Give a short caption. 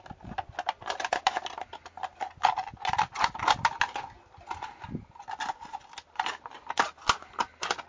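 Scissors cutting through the thin aluminium wall of a drink can: many irregular crisp snips and crackles of the sheet metal.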